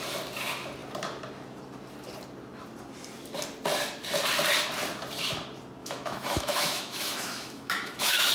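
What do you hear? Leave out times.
A dog's nose and muzzle pushing and rubbing at a small plastic three-drawer storage unit. The plastic scrapes and rattles in several short spells.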